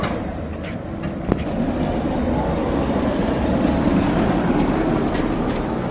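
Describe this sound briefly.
Red articulated tram rolling past on street rails, a steady rumble that swells as it goes by.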